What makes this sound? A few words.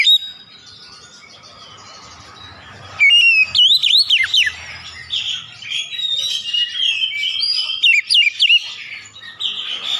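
magpie-robin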